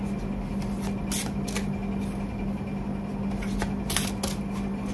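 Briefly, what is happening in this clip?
A deck of oracle cards being shuffled by hand: a long run of soft, irregular card slaps and clicks.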